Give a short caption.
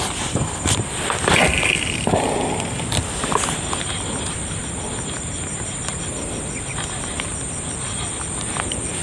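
A steady, high-pitched insect chorus.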